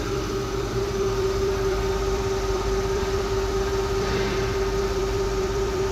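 Thyristor-controlled DC motor under a mechanical brake load, running steadily at about 1000 rpm: an even hum with one strong held tone that does not change pitch, since the tacho-generator feedback holds the speed while the load current rises.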